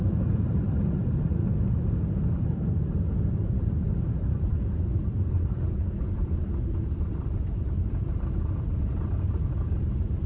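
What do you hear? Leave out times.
Cabin noise inside a Boeing 777-300ER on its landing roll: a loud, steady rumble from the GE90 engines and the runway.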